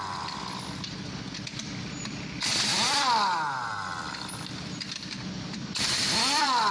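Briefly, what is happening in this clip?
Pneumatic impact wrench on truck wheel nuts.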